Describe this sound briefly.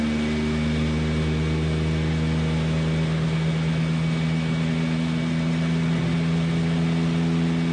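Remapped Yamaha MT-09 inline-three engine running steadily in sixth gear on a chassis dynamometer, its speed limiter removed.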